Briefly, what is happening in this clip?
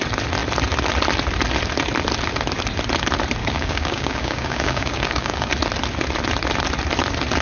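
Steady rain falling, a dense even patter of drops.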